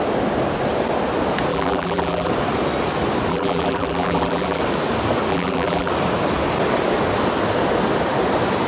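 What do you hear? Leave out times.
Steady rush of stream water flowing over rocks.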